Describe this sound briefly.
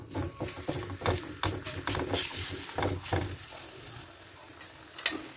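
Layered paratha frying on a hot iron tawa: oil and ghee sizzling while a metal spoon and flat spatula scrape and tap across the griddle.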